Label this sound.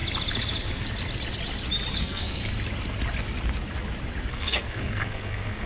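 songbird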